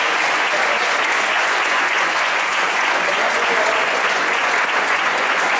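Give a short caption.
An audience applauding steadily in a hall, with a few voices calling out over the clapping.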